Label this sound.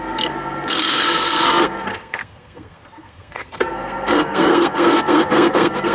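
wood lathe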